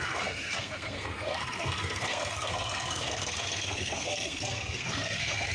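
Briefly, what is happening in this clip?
Passenger train coaches rolling past, their wheels clattering over rail joints in a quick, uneven run of clacks over a steady rumble.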